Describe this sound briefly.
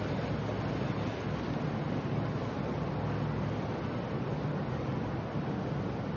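Bank of large outboard motors on a centre-console powerboat running at low speed: a steady low engine hum under the wash of water, with wind on the microphone.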